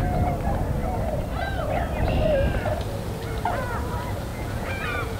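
A flock of swans calling: many short, overlapping honking calls from several birds, each rising and falling in pitch.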